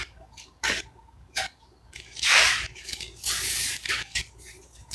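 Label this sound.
handling noise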